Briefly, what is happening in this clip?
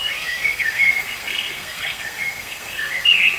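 Songbirds chirping.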